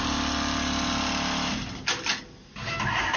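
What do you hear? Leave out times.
Computerised industrial sewing machine sewing a bathrobe pocket.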